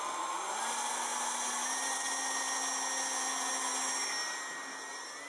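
Brushless electric motor (2208, 1800 kV) driving a 7x4 folding propeller on an RC flying wing in flight: a steady high whine that fades from about four seconds in.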